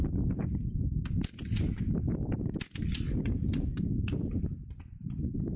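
Two shotgun shots about a second and a half apart, over constant wind buffeting the microphone.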